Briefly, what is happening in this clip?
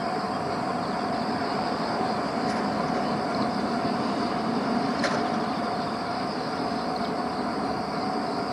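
Japanese railway level-crossing alarm ringing steadily over outdoor background noise, signalling that a train is approaching.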